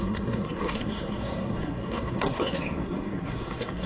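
Mostly quiet background with a couple of faint, brief clicks a little past halfway.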